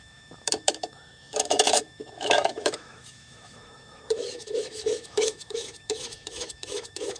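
Scraping and rubbing on an oil-painting palette: a few separate strokes, then from about halfway a run of short, even strokes about three a second.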